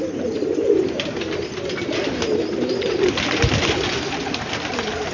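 A flock of domestic pigeons cooing continuously together, with scattered short clicks among them and a brief low thump about two-thirds of the way through.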